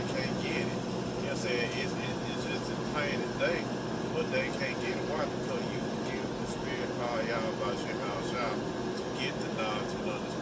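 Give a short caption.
Steady road and engine drone heard inside the cabin of a moving car at road speed, with faint indistinct voice in the background.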